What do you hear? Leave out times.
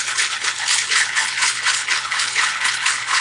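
A sharp knock.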